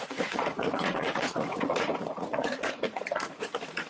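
Paper rustling and crinkling, dense and irregular, as a hand rummages through folded slips of paper inside a paper gift bag.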